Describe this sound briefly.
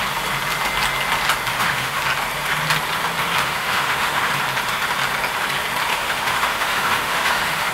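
Roco HO-scale model train running on sectional track: a faint, steady rolling sound with scattered light clicks of the wheels over the rail joints.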